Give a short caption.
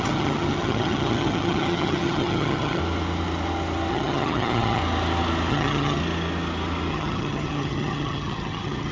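Engine of an Amazone Profihopper 4WDi ride-on mower-collector running steadily at constant speed.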